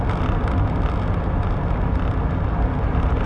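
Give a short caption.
Mazda MX-5's four-cylinder engine and tyre noise heard from inside the car as it drives, a steady drone whose engine tone comes and goes with the throttle. A few sharp clicks.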